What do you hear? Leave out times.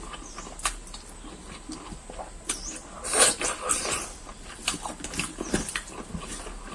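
Close-up eating sounds: chewing and wet lip-smacking as a mouthful of rice and chicken curry is eaten by hand. Irregular soft clicks and smacks.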